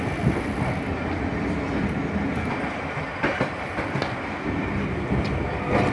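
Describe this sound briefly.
Passenger coach's wheels running over jointed track and yard pointwork.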